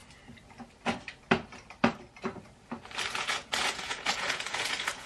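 Eating Fritos corn chips: a few separate sharp crunches over the first two and a half seconds, then a couple of seconds of dense crinkling and crackling from the chip bag.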